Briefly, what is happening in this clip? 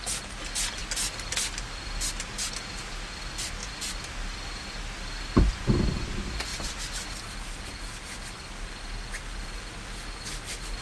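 A cloth rubbing across a wooden tabletop.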